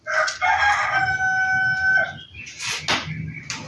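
A rooster crowing once, a long held call of about two seconds, followed by a sharp knock about three seconds in.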